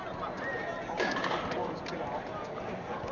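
Indistinct chatter of players and spectators, with a few brief knocks, in an indoor sports dome.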